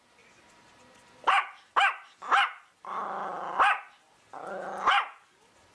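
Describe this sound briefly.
Yorkshire terrier barking over and over in short, separate barks at an uneven pace, with a few longer, drawn-out ones among them.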